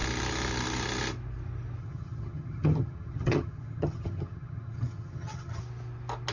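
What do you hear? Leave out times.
Vintage Gamewell fire alarm telegraph register and its take-up reel being worked by hand.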